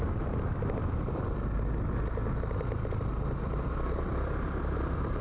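Honda Click 125i scooter's single-cylinder 125 cc engine running steadily while it is ridden, with wind and road noise on the microphone.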